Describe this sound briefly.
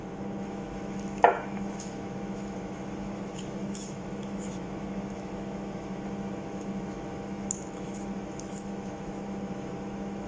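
Steady electrical hum from a kitchen appliance throughout.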